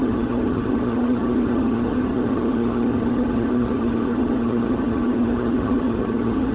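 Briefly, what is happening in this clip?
A steady electrical hum with a faint hiss under it, unchanging throughout.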